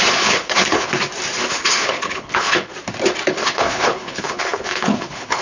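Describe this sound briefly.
Cardboard camera box being packed up by hand: the insert and flaps are slid and pressed into place, with rustling, scraping and many small knocks.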